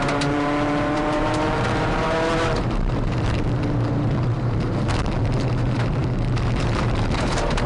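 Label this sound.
rally car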